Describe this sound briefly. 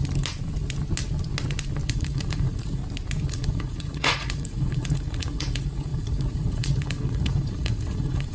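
Campfire crackling: irregular small crackles over a low, steady rumble of burning, with three louder sharp pops spread through.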